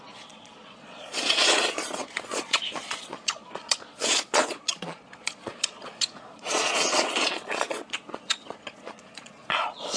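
Husk being torn off a soaked hand-peeled bamboo shoot in several crackling, ripping pulls, then a crunchy bite into the shoot near the end.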